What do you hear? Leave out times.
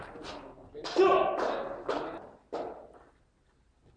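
Table tennis rally: the celluloid ball is struck by the bats and bounces on the table in a quick series of sharp clicks, echoing in a large hall. Voices are heard throughout.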